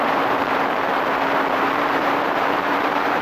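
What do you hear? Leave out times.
Flyzone Switch RC plane's electric motor and propeller humming in flight, heard from an onboard camera under a steady rush of air.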